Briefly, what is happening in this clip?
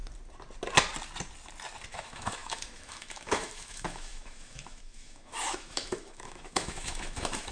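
Cellophane shrink wrap crinkling and tearing as trading card boxes are unwrapped and opened, with many sharp clicks and scrapes of cardboard and packs being handled.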